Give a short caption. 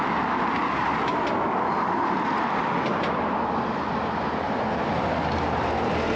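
Busy road traffic: cars passing in a steady wash of tyre and engine noise.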